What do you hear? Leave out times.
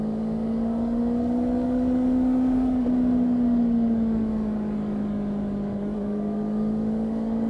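Honda CB650R's inline-four engine running under way.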